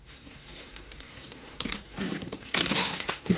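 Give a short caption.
Hands kneading and squeezing slime, first a clear slime giving scattered quiet wet clicks and pops.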